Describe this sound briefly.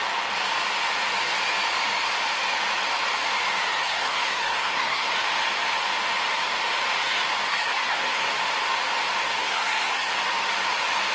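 Hot-air heat gun blowing steadily with an even hiss, heating the LED bulb's circuit board held above its nozzle.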